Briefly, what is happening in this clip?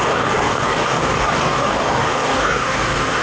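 Road traffic heard from inside a moving vehicle: steady engine and road noise.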